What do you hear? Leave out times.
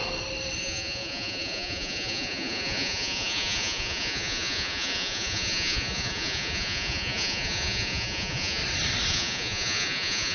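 F-22 Raptor's Pratt & Whitney F119 jet engine winding up on the ground.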